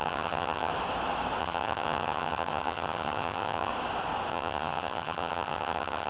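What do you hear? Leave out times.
Heavy rain pouring down steadily, an even unbroken rush with no thunder.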